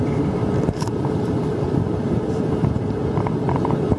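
Airliner cabin noise in flight: a steady low rumble of engines and airflow with a constant hum tone running through it, and a brief knock about a second in.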